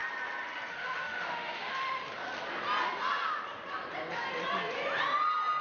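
A crowd of high school students cheering and shouting, many high-pitched screams and calls overlapping, with one long high shout held about five seconds in.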